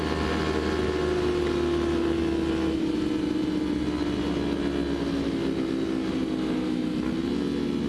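Kawasaki Ninja motorcycle engine heard from the rider's seat, running steadily at cruising speed. Its pitch sinks slowly as the revs ease off, over a low rumble.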